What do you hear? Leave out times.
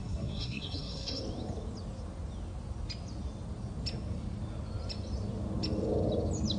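Birds chirping and singing again and again over a steady low outdoor rumble, with a few faint scattered clicks.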